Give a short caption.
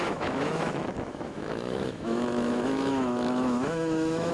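125cc dirt bike engine revving up and down as the rider works the throttle and shifts. Its pitch climbs in short runs and drops back several times, heard through a helmet-mounted camera with wind noise.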